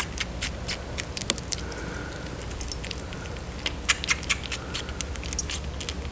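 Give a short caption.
Kitten suckling on a dog's belly.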